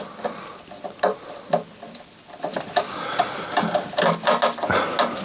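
Small screwdriver turning a screw in the metal case cover of a MiniDisc deck: a string of irregular small clicks and light scrapes, a few each second.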